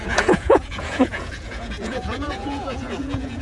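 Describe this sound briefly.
Poodle panting quickly and hard, overheated and tired from climbing in the heat, with people's voices over it.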